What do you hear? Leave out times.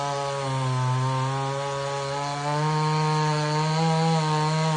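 Two-stroke chainsaw idling.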